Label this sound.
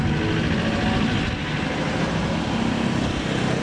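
train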